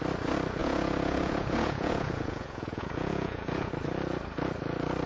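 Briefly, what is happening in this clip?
KTM 450 four-stroke dirt bike engine riding a trail, revving up and easing off again and again as the rider works the throttle and gears.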